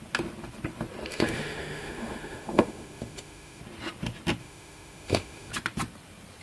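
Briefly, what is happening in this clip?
Hand screwdriver backing screws out of a turntable's MDF or chipboard case: scattered light clicks and taps of the tool and screws.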